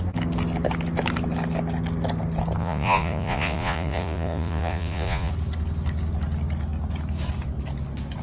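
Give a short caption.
Dogs eating dog food from a stainless steel bowl.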